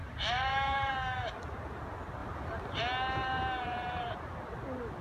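Sheep bleating twice, two long calls each held at a steady pitch for about a second, the second a little longer.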